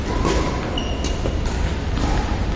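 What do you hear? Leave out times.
Badminton rally in a large indoor hall: a series of sharp racket hits on the shuttlecock.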